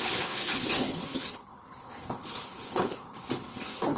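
Packing being handled: a rustling, scraping hiss of cardboard sheets, bubble wrap and packing peanuts for about a second and a half, then a few short knocks near the end.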